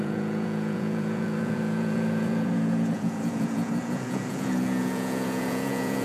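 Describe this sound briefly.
MZ ETZ 250's single-cylinder two-stroke engine running under way, heard onboard with wind noise over the microphone.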